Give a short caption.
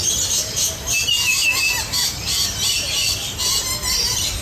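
A steady background hum.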